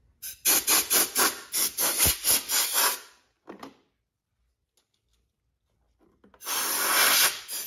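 Compressed-air blow gun blowing drill debris away: a quick series of short blasts, about four a second, for roughly three seconds, a pause, then one longer blast near the end.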